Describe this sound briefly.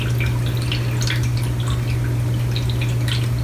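Steady low hum with faint, irregular small ticks and drips scattered over it.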